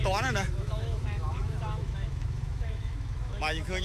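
Several people talking, loudest in the first second and again near the end, over a steady low rumble.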